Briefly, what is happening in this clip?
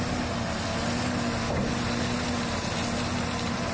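Heavy diesel engines of a Komatsu PC1250 mining excavator and a Cat 773E haul truck running steadily.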